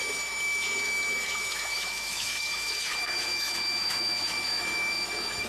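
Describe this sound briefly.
Kitchen tap running onto noodles in a plastic colander in the sink, a cold rinse to stop them cooking, with a steady high whistle running along with the flow.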